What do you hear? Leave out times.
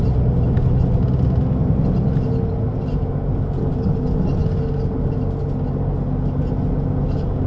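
Mercedes-Benz O 530 G Citaro G articulated bus running under way, its engine and ZF gearbox humming.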